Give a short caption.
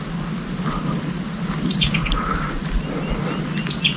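A songbird singing faintly.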